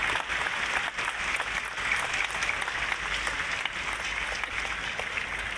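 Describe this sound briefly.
Grandstand crowd applauding at the close of a minute's silence, the clapping gradually dying away.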